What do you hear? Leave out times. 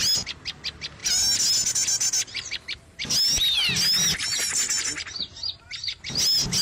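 Loud, dense chattering and chirping of many small songbirds, rapid high trills and twittering calls overlapping with short breaks. It is a bird-lure (pikat) recording, played to draw wild small birds in.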